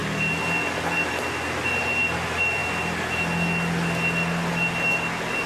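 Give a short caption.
Kubota RTV utility vehicle's engine running as it reverses, its backup alarm giving a steady series of short high beeps.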